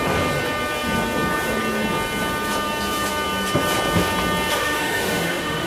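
Subway car of a Moscow Metro 81-717.5/714.5 train standing at a platform with its doors open: a steady electrical hum and whine from the car's equipment, several high tones held together. A knock right at the start as the doors open, and a couple of light knocks about three and a half seconds in.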